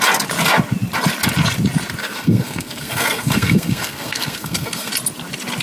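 Loose pebbles crunching and clattering in an irregular patter of short clicks as a puppy scrambles and rolls about on them.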